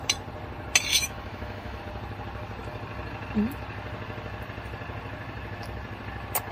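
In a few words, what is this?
spoon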